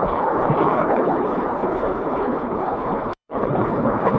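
Shallow river water rushing and splashing close to the microphone as children swim and wade in it, a steady even wash of water noise. It breaks off for an instant a little over three seconds in.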